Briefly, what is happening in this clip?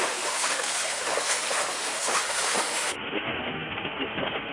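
Continuous splashing of feet wading fast through shallow river water.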